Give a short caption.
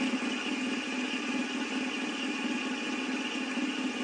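A three-armed fidget spinner with brass weights whirring steadily on its ball bearing as it spins freely at about 400 revolutions a minute, slowly losing speed.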